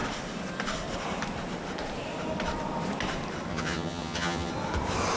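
Footsteps climbing a staircase, a sharp step about every half second over a steady background hiss.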